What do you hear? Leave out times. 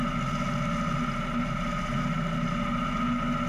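A small boat's motor running steadily under way, heard from on board: a constant low drone with a steady higher whine on top.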